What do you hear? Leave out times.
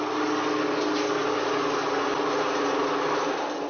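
Horizontal metal-cutting band saw's electric motor and blade running steadily with a hum.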